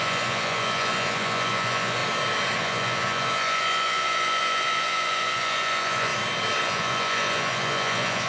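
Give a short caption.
Electric heat gun blowing steadily on a rubber uniseal to warm and soften it.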